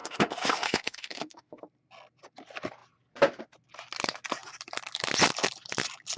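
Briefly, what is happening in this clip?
Cardboard trading-card box and the pack wrapper inside being handled and torn open.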